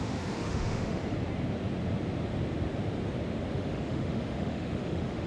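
Water rushing steadily over a small stepped rock waterfall into a pool.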